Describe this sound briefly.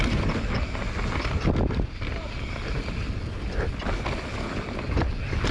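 Wind buffeting the microphone as a mountain bike descends a dirt trail at speed, with tyre noise on the dirt and frequent short rattles and knocks from the bike over bumps.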